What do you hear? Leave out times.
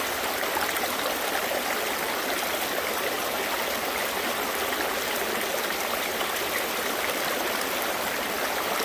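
Shallow river water rushing fast over a rocky bed, close by: a steady, even hiss of running water with splashing and little low rumble.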